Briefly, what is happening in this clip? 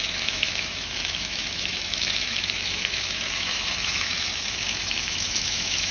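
Marinated chicken legs frying in hot melted butter in a pan: a steady sizzle with a fine spattering crackle.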